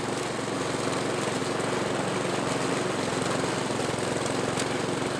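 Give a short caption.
Walk-behind rotary lawn mower's small petrol engine running steadily while the mower is pushed uphill, cutting grass.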